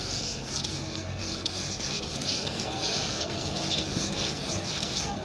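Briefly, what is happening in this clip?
Whiteboard being wiped clean.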